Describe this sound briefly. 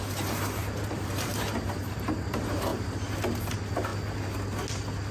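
Soapy sponge scrubbing and rubbing the fender of a small tractor.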